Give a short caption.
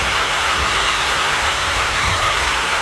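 Steady rushing outdoor ambience with no bird call, with uneven low rumbles of wind buffeting the microphone.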